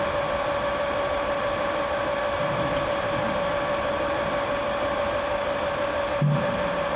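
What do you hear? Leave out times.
Small electric wort pump running with a steady hum while it pumps wort through a plate chiller.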